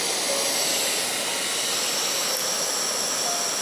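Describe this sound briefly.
Portable gas heater hissing steadily.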